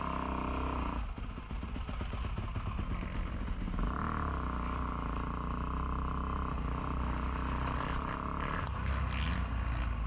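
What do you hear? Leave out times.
Motocross dirt bike engine heard from an on-board camera.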